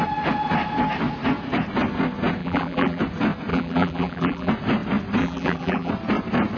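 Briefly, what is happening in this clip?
Steam locomotive running with a steady, fast rhythmic beat.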